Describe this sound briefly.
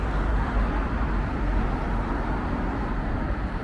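Steady city street traffic noise.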